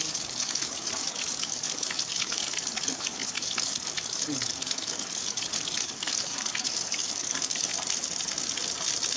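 Rain falling steadily: a dense, even hiss full of small drop ticks.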